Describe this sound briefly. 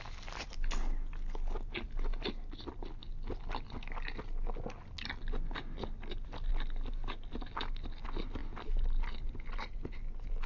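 Close-miked eating sounds: biting into and chewing a thick slab of bacon, many quick, irregular mouth clicks and crunches.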